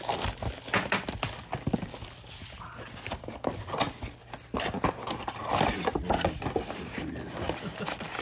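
Trading cards being handled at a table: irregular light taps and clicks of card stock being stacked and shuffled, with faint rustling.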